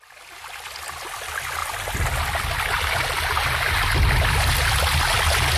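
Rushing water, a steady splashing rush that fades in from silence and grows louder, with a deeper rumble joining about four seconds in.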